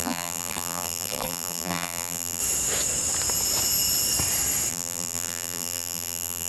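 Steady high-pitched chorus of forest insects, with a few soft rustles and knocks from shoes being pulled off and set down on the ground mat, the sharpest a sudden click a little under one and a half seconds in.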